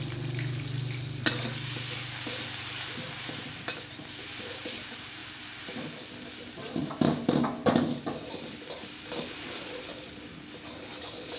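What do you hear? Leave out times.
Sliced garlic and shallots sizzling in hot oil in a metal wok as they fry toward golden and crisp.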